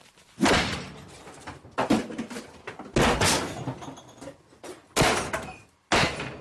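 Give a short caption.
Kitchen cupboard doors and drawers slammed shut hard over and over, a string of loud bangs and clatters with short pauses. A teenager is angrily slamming them.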